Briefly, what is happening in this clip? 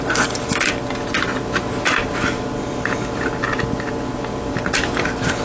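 Light, scattered clicks and taps of a circuit board and clear acrylic case parts being handled and fitted together, a few of them sharper than the rest.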